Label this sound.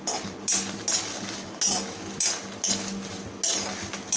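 ladle in pan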